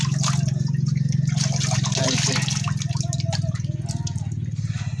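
Water dripping and trickling onto the wet ground around freshly caught fish, in scattered small drips and clicks over a steady low hum.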